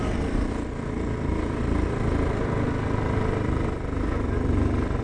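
Royal Enfield Bullet 350's single-cylinder engine running steadily at cruising speed, heard from the rider's seat with wind rumbling on the microphone.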